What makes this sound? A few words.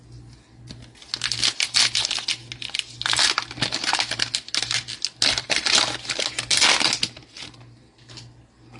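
card pack wrapper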